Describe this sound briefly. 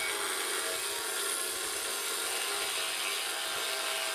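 Electric angle grinder with an abrasive cutoff wheel cutting steel plate: a steady grind.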